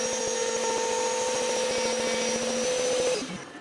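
Router table running steadily, with a fixed whine under a rushing noise, during a pass cutting a T-slot in phenolic-coated plywood. It stops suddenly a little before the end, followed by a few light knocks.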